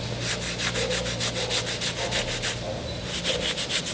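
Damp cloth rubbed briskly back and forth over glued wood, wiping off the excess glue. It makes a quick rasping rhythm of about six strokes a second, with a short pause about three seconds in.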